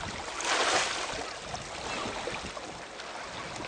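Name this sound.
kayak paddle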